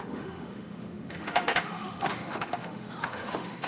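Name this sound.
hand tools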